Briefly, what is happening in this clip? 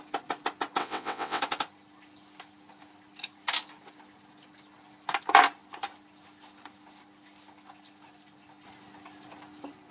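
Metal-on-metal clicks and knocks from hand tools and parts on a mini lathe's bed and headstock over a faint steady hum.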